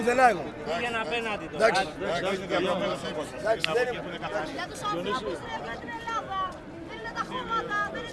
Athens. Protesters taking nationalists to task - 06.05.2010
Περιφέρεια Αττικής, Ελλάδα, European Union